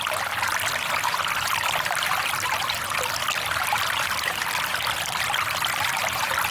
Soundscapes > Nature
flood stream 2 - black river - 01.16.26
The sound of a stream formed from the river flowing past its bank.
river, stream, water